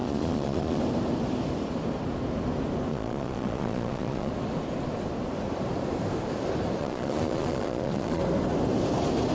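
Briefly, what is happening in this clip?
Ocean surf.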